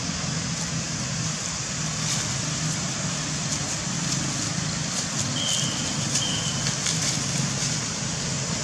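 Steady outdoor background noise: a constant hiss with a low rumble underneath and a few faint clicks. Two short, high chirps come about five and a half seconds in.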